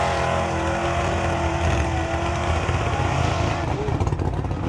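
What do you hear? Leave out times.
A mud-bogging pickup truck's engine revving hard at high rpm as the truck churns through the mud pit.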